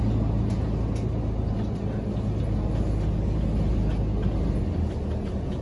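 Mercedes-Benz Citaro city bus driving, heard from inside the passenger cabin: a steady low engine drone over road noise. The drone drops in pitch about four and a half seconds in.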